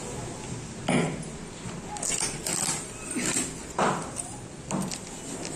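Hands handling a cardboard smartphone box, with a sharp knock about half a second in, a quick run of bright clicks and crinkles as the seal sticker is worked at, and another knock around three and a half seconds in.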